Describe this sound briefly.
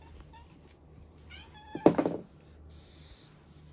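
Domestic cat meowing while being petted.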